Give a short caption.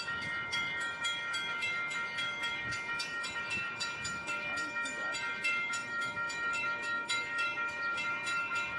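Railroad grade-crossing warning bell ringing continuously with rapid, even strikes, the warning for an approaching train.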